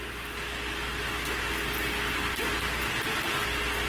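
Sewing thread stretched taut from a hand-held spool to a sewing machine being plucked and twanged: faint, with a few scattered light ticks over a low steady hum.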